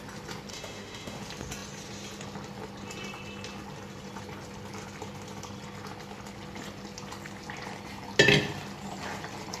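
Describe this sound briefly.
Curry gravy bubbling steadily in a stainless steel pan on a gas stove.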